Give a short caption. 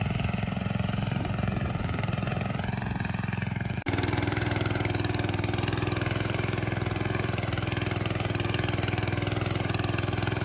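Walk-behind tractor's small single-cylinder petrol engine running steadily while it pulls a hiller through loose soil, cutting a furrow.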